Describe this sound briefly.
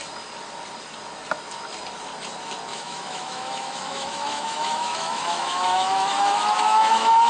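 NSD Spinner gyroscopic wrist exerciser whirring as its rotor is spun up by circling the wrist.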